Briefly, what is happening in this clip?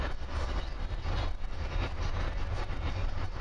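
Steady low engine and road rumble heard inside a vehicle travelling at speed on a motorway, with continuous tyre and wind noise.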